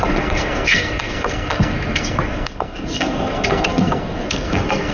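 Table tennis rally: the celluloid ball clicks sharply and irregularly off the rackets and the table, many hits in a few seconds. A short squeak comes about a second in.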